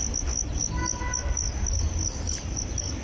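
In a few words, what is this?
cricket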